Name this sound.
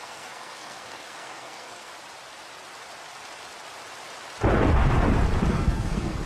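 thunderstorm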